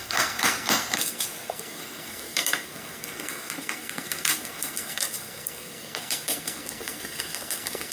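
Small Phillips screwdriver working the screws out of the underside case of a Dell Inspiron 5000-series laptop: a run of small, sharp, irregular clicks and ticks of the bit, the screws and the tool against the case, in little clusters every second or two.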